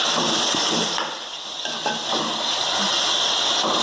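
Chicken pieces sizzling in hot oil in a metal kadhai as they brown, stirred with a spatula that scrapes and clicks against the pan. There is one sharp knock of the spatula on the pan about half a second in, after which the sizzle drops for a moment and then returns.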